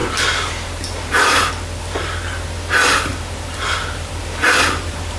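A man breathing out sharply three times, about every one and a half seconds, one forceful breath for each rep of wide knuckle push-ups. A faint steady low hum lies beneath.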